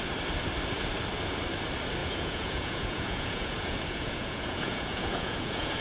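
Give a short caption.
Surf breaking and washing against the rocks of a jetty, a steady rush of water, with a low wind rumble on the microphone.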